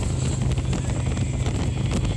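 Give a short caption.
Harley-Davidson Road Glide Special's V-twin engine running steadily at freeway cruising speed, mixed with constant wind rush and road noise on the open microphone.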